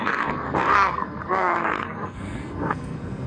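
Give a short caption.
A man's wordless vocal sounds.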